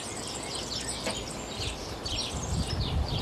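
Small birds chirping over and over, many quick high chirps that fall in pitch, with a soft low rumble in the last second.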